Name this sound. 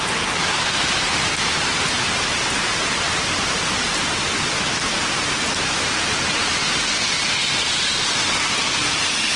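rain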